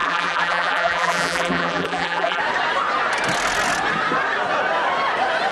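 Studio audience laughing, a steady wash of many people's laughter that holds throughout.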